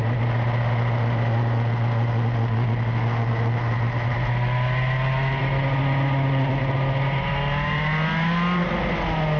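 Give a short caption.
Superkart's two-stroke racing engine at speed, heard onboard, its note mostly held level.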